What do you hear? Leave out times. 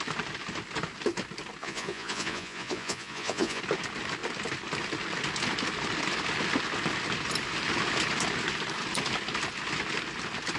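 Heavy rain falling on a shed roof, heard from inside the shed: a steady hiss dotted with many small irregular ticks.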